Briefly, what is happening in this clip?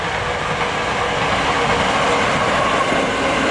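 A Kyoto Tango Railway single-car diesel railcar running past on the line, its engine and wheels making a steady, loud rumble that swells slightly mid-way.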